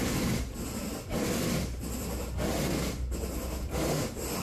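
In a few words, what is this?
carpet rake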